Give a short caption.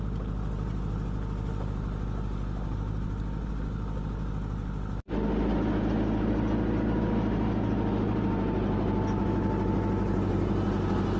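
Farm tractor engine running steadily while pulling a trailer loaded with stones.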